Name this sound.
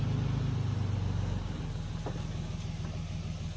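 bulldozer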